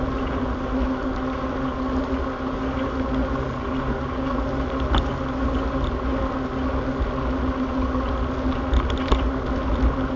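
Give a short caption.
Bicycle rolling along a paved trail at a steady pace: a constant whir with a hum at one fixed pitch from the tyres and drivetrain, wind rumbling on the microphone, and a few small clicks.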